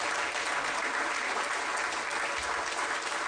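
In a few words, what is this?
crowd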